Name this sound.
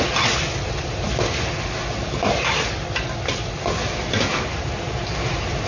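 frying food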